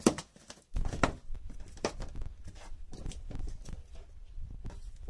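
Handling noise: a hand rubbing over the phone's microphone, with several sharp clicks of plastic Blu-ray cases being knocked and moved.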